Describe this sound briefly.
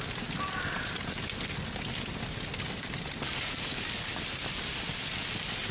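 Wood campfire crackling and hissing, with many sharp pops.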